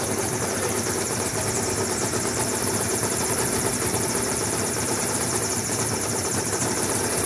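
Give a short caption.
Cricket gyrocopter's engine and pusher propeller running steadily.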